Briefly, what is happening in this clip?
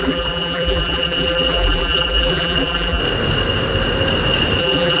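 BR Class 20 diesel-electric locomotive approaching and running slowly past.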